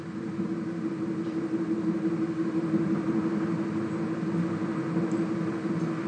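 A steady low hum over faint room noise.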